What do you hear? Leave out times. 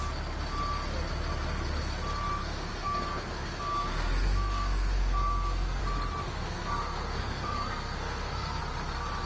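Caterpillar C7 turbo-diesel engine of a Freightliner M2 truck running.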